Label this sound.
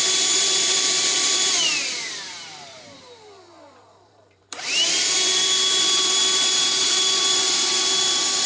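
handheld vacuum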